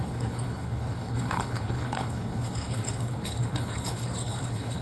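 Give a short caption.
Dog eating from a ceramic slow feeder bowl: chewing with short scattered clicks, over a steady low hum.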